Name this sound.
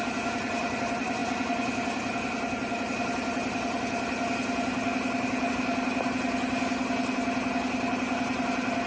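air compressor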